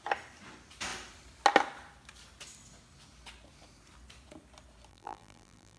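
Clicks and knocks of a metal jar lid and a jar of brake caliper grease being handled on a wooden workbench. The loudest is a sharp double knock a little under one and a half seconds in, with fainter ticks and taps after it.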